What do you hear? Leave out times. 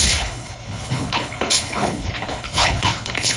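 A pressure washer's motor-and-pump unit being handled and turned over on a workbench: irregular knocks and clunks.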